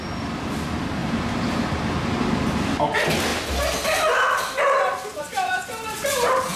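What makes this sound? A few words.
dog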